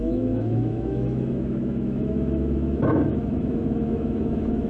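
JCB 535 telehandler's diesel engine revving up, heard from inside the cab. Its pitch rises over the first second or so, then it runs steadily. A single loud knock comes about three seconds in.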